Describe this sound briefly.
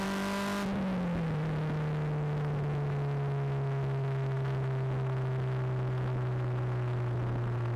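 Subaru Impreza STI's turbocharged boxer four through an A.R.T. titanium cat-back exhaust, pulling hard.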